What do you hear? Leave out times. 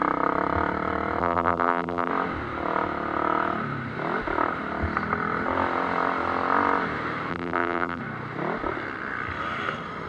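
Motocross bike engine heard from the bike itself, revving up and dropping back again and again as the rider accelerates, shifts and backs off through the track's corners.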